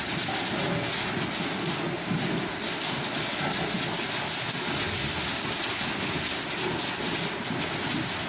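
Lambs' hooves rustling and crackling in loose straw bedding as they walk and skip about, with many small irregular crackles throughout.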